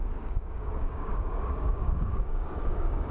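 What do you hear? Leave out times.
CFM LEAP-1B turbofans of a Boeing 737-8 MAX as the airliner comes in low over the runway to land. A steady low jet rumble with a faint high whine, growing slowly louder.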